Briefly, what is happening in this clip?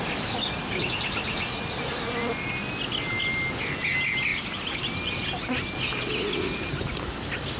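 Small birds calling: a short rising whistle repeated over and over, mixed with quick chirps and trills, over a steady background hiss.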